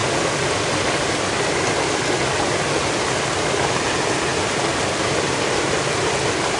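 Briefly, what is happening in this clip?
Small waterfall pouring over boulders into a rocky stream: a steady, even rush of splashing water.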